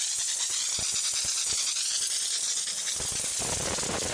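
High-pressure steam jetting from a mobile steam car washer's steam spray gun, a steady loud hiss; about three seconds in, a louder and deeper rush joins it.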